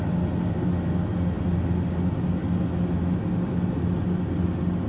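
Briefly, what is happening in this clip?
Kubota DC-105X rice combine harvester running steadily while harvesting.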